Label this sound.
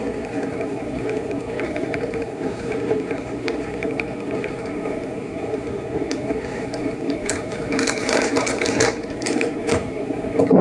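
plastic bag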